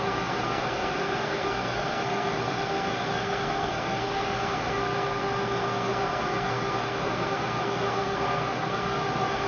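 Steady fan-like hiss with a faint hum at a few fixed pitches, unchanging throughout.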